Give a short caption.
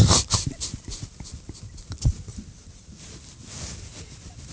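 A man laughing helplessly.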